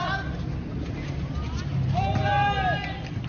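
Voices of players and onlookers calling out during a basketball game, with one drawn-out call about two seconds in. Underneath is a steady low hum and a few short knocks.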